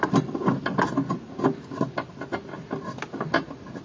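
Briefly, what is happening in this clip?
Irregular scraping, rubbing and small clicks of metal fittings against the wood of an old wardrobe as a bolt is worked by hand into its place.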